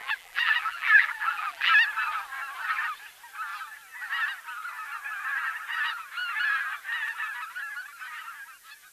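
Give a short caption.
A flock of wild geese calling, many honking calls overlapping.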